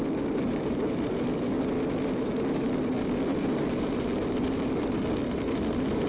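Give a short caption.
Wheels of a Bobby-Car rolling fast down an asphalt road.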